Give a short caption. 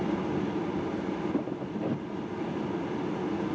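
Strong blizzard wind blowing across the microphone.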